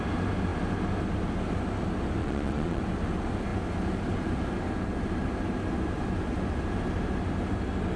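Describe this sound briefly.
LiuGong 6122E single-drum road roller's diesel engine running steadily as the roller works over soil.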